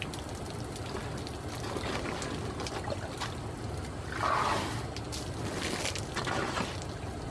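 African bush elephant's trunk working in a muddy puddle: water trickling and splashing, with louder swells about four seconds in and again around six seconds in.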